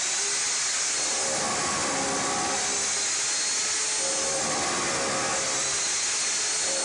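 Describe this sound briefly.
Hammer drill running almost nonstop while it drills a row of holes into a gypsum-slab wall.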